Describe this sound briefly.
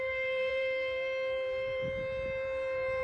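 ACA Screamer S-2 outdoor warning siren winding up fast to a single steady tone and holding it as a short steady alert during a test.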